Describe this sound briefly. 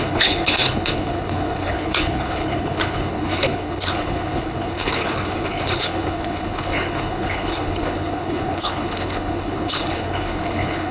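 Light, irregular clicks and taps of plastic fidget spinner parts being handled and fitted together: spiral rings and small cap pieces knocking against each other and the table.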